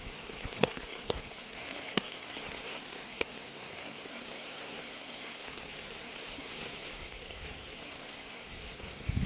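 Steady rain falling on a surface, an even hiss with four sharper drop taps in the first few seconds. A short low rumble near the end.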